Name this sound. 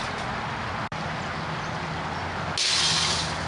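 glass breaking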